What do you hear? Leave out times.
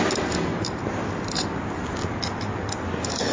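Light, irregular clicks and scrapes of a tungsten electrode rod being handled against the abrasive disc of an angle grinder, with no motor running.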